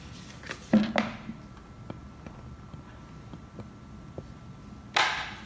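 Thin plastic water bottle crackling as it is squeezed: two sharp crackles about half a second in. Then one louder crackle near the end as the bottle springs back and sucks up an egg yolk.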